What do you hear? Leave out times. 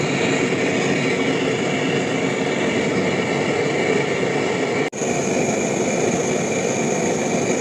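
Propane forge burner running with a steady roar of gas flame, its propane tank running low.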